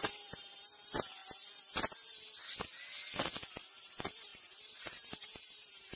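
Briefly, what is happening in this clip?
A few light clicks and knocks as the steel meat cleaver is handled.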